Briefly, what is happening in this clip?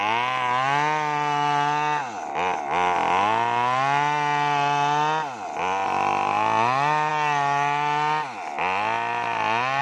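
Maestro mini chainsaw ripping lengthwise through a sengon log.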